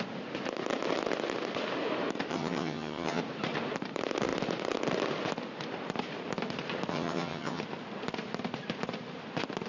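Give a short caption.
Aerial fireworks display: a rapid stream of sharp shell bangs over a dense crackle.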